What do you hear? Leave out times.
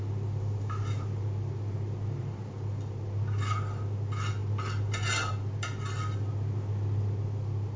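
A cooking utensil clinking and scraping against the pan and a ceramic plate as fried pointed gourd pieces are served.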